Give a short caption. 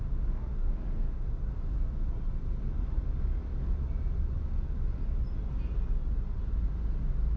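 Steady low rumble of road traffic, broken by short car-horn toots.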